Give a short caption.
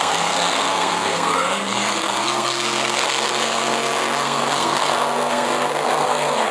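Drag racing car's engine at wide-open throttle as it launches off the starting line and pulls away down the strip.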